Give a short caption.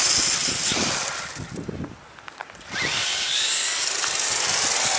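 Traxxas Slash 4x4 RC truck's brushless electric motor whining, rising and falling in pitch as the truck accelerates and slows, with hissy tyre noise on asphalt.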